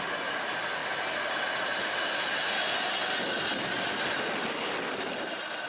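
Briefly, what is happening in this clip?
Flexity Outlook streetcar passing close by, its electric drive giving a steady whine of several tones over the rumble of its wheels on the rails.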